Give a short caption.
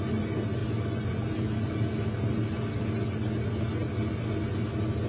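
Steady, unchanging machine hum with an even hiss over it.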